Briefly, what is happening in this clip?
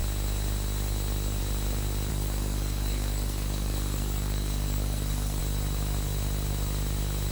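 Steady electrical hum and hiss with faint high whistle tones, unchanging throughout: the background noise of a silent film transfer, with no sound from the scene itself.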